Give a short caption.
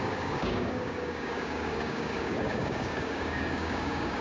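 Diesel engines of a small dump truck and bulldozer running steadily on a fill site.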